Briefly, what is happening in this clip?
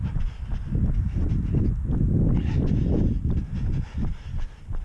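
Wind rumbling on a body-worn camera's microphone during a run, with low rhythmic thumps in step with the runner's footfalls.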